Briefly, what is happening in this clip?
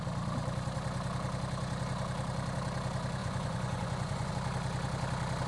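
Engine of a small MT8 compact tractor running as the tractor drives slowly toward the microphone, growing louder as it comes closer.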